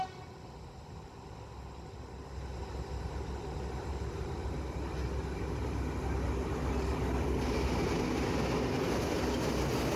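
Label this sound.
diesel locomotive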